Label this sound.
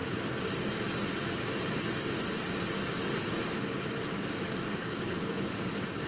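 hum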